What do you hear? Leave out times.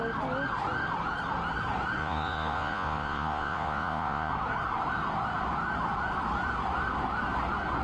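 An emergency vehicle's siren sounding without a break in a fast, rapidly rising-and-falling warble, over a low rumble of traffic.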